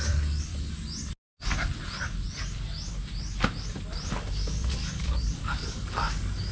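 A bird chirping over and over, short rising high notes about twice a second, over a low steady hum. The sound cuts out completely for a moment about a second in.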